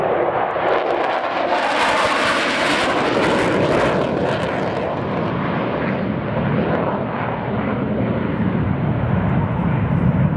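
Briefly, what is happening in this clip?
Jet-engine roar of low-flying F-16 fighter jets.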